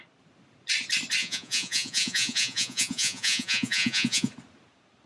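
Quick, even back-and-forth strokes of a hand tool cutting away the plastic engine block of a scale model kit, about five strokes a second for some three and a half seconds, then stopping.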